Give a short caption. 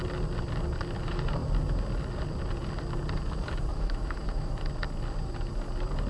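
Low, steady rumble of a car heard from inside the cabin as it drives slowly over wet pavement, with a few sharp knocks along the way.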